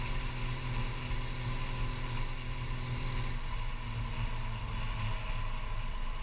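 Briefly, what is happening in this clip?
Case IH 1455XL tractor's turbocharged diesel running through a straight-pipe exhaust under way.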